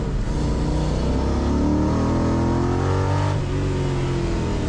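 Audi V8 engine of a Porsche Boxster engine-swap track car, heard from inside the cabin under load. The revs climb steadily for a while, then drop sharply about three and a half seconds in, as at a gear change, and the engine pulls on.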